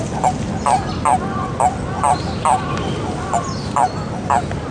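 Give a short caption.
Japanese common toads calling.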